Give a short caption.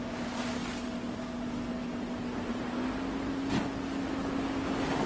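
Motorboat running fast over a choppy sea: a steady engine drone over rushing water and wind.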